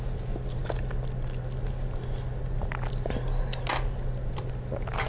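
Close-up chewing of a mouthful of ripe mango, with wet mouth sounds. A few sharp clicks come from a plastic food tray being handled, over a steady low hum.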